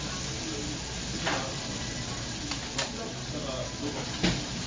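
Lamb and vegetables sizzling on a hot domed cast-iron Genghis Khan (jingisukan) grill, with metal tongs clicking against the grill three times as the meat is turned.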